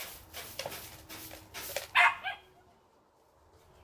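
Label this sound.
broom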